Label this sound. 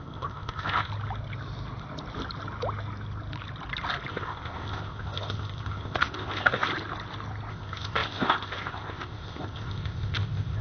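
kayak paddle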